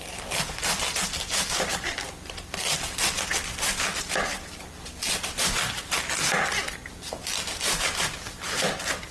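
Kitchen knife thinly slicing a head of green cabbage on a plastic cutting board: runs of quick, short knife strokes, each ending in a tap on the board.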